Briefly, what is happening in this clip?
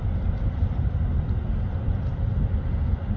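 Wind buffeting the microphone: a gusty, uneven low rumble, with a faint steady hum underneath.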